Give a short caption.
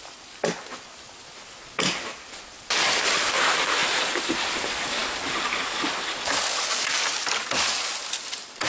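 Dry dead wood cracking and snapping as firewood is broken from a fallen tree.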